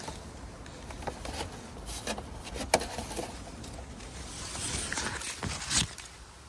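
Cherimoya leaves and stiff black plastic fruit covers rustling and scraping as a hand reaches in among the branches to handle the fruit, with scattered clicks and one sharp snap about a third of the way through.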